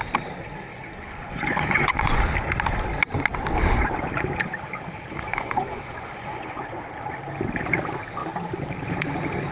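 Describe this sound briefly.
Scuba regulator breathing heard underwater.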